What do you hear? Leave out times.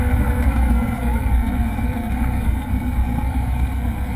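Single-engine light airplane's piston engine and propeller running at low landing power, heard from inside the cockpit as a steady low drone.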